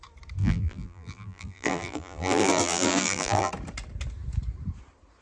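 Scattered small clicks and knocks of hard objects, with a loud crunching, breaking noise about two seconds in that lasts over a second.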